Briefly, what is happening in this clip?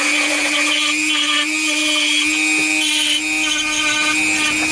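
Dremel 4000 rotary tool with a wide milling bit running steadily, carving a rounded pit into a wooden board: a constant whine from the motor with the rasping of the bit cutting the wood.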